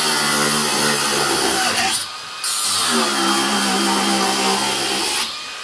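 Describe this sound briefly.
Cordless angle grinder cutting through a steel threaded rod.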